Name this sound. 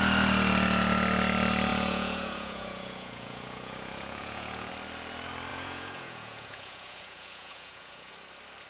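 vehicle engine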